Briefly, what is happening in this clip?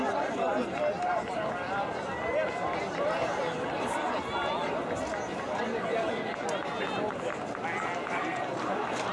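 Track-meet spectators' voices: a steady babble of several people talking and calling out at once.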